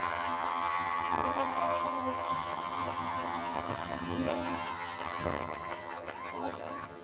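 Rodeo crowd cheering and shouting, many voices overlapping, with a few long held shouts; it eases off near the end.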